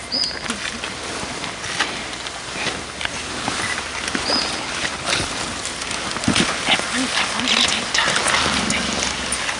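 Mountain gorilla feeding: irregular crackling and rustling of leafy stems being pulled and chewed, with scattered sharp snaps, the loudest a little past the middle. Two short high peeps sound, one near the start and one about halfway.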